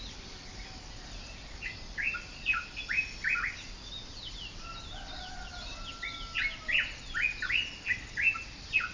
Maweni Farm, Soni, nr Lushoto, Tanzania - inhabited landscape 1